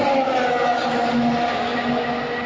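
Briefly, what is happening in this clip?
Formula 1 cars' turbo V6 engines passing at speed along the main straight one after another, each high engine note falling in pitch as the car goes by.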